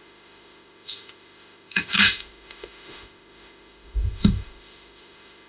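Craft scissors cutting off a yarn tail: a small click of the blades about a second in, then a sharp, louder snip about two seconds in. Near four and a half seconds comes a dull thump with a click, as the scissors are set down.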